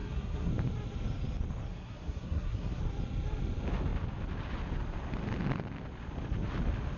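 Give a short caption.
Wind rushing and buffeting over a bike-mounted action camera's microphone on a moving Kawasaki Ninja 250SE, with the motorcycle's engine running beneath it. The wind surges and eases in gusts.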